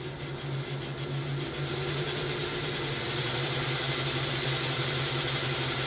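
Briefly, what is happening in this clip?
Lionel O-scale GE U33C model diesel locomotive running on both motored trucks.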